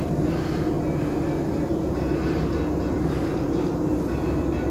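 Steady low rumble of a Brittany Ferries ship's engines and onboard machinery, heard inside a passenger lounge.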